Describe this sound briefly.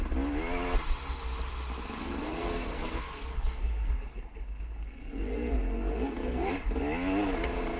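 Dirt bike engine ridden along a rough trail, revving up and dropping back again and again.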